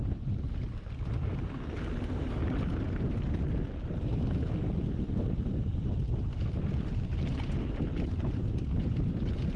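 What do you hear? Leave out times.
Wind rushing over the camera microphone of a mountain bike descending a dirt trail at speed, over the steady rumble of tyres on the dirt, with a few small knocks from the bike over rough ground.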